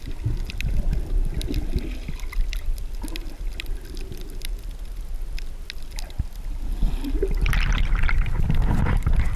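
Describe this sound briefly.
Underwater water noise: a low rumble of moving water with scattered faint clicks.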